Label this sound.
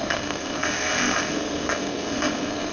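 Stirling engine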